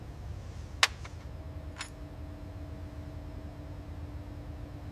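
Low steady background hum with a sharp click about a second in and a fainter click about two seconds in, then a faint steady tone from about one and a half seconds on.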